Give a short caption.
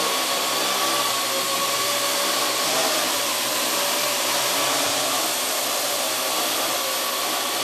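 Parrot AR.Drone quadcopter hovering: the steady, loud whirring buzz of its four electric motors and propellers, with a high whine running through it.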